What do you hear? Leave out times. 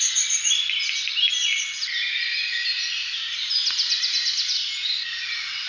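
Many small birds chirping and singing together in a dense chorus.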